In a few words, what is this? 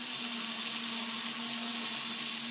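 angle grinder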